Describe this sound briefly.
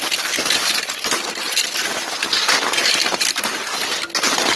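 Cross-country skis scraping and swishing over a packed, groomed snow trail, with a steady run of small irregular scuffs and clicks from skis and poles.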